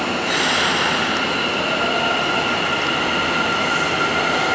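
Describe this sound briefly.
Nagoya subway 6050-series train pulling out of an underground station. After steady tones from the standing train and two short clatters, the VVVF inverter and traction motors whine in several rising tones as it accelerates away over a steady rumble of wheels.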